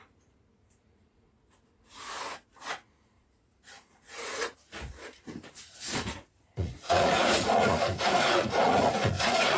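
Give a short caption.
Hand plane pushed in repeated strokes along the edge of a wooden frame, shaving the wood. A few separate strokes come first.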